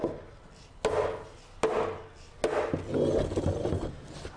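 Orange dead blow hammer striking the end of a urethane control arm bushing over and over, about one dull blow every second, driving the bushing onto the lower control arm shaft of a 1973–87 Chevy/GMC truck. A quicker cluster of taps comes around three quarters of the way through.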